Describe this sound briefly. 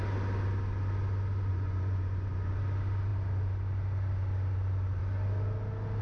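Steady drone of a Piper PA-32's six-cylinder piston engine and propeller, with airflow noise, heard in the cabin on final approach to land.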